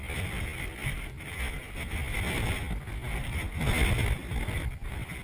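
Wind buffeting the microphone: low, uneven noise that swells and drops in gusts.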